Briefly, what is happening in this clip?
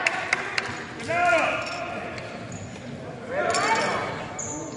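Basketball bouncing on a hardwood gym floor during a youth game, with short shouts from players and spectators now and then, all echoing in the large hall.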